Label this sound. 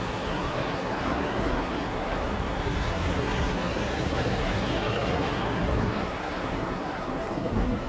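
ocean waves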